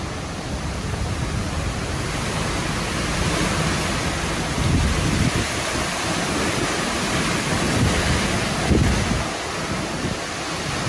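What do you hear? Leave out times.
Hurricane wind and driving rain: a steady rush of noise.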